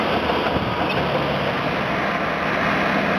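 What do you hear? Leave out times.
Caterpillar D10 bulldozer's twin-stack diesel engine running hard under load as it pushes a pile of dirt.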